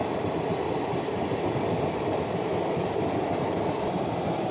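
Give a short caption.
An Indian Railways passenger train.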